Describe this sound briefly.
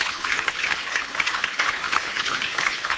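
Audience applauding.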